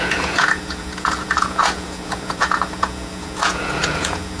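Small plastic clicks and taps as an action camera is pushed into its clear plastic waterproof housing, with one sharper click about three and a half seconds in.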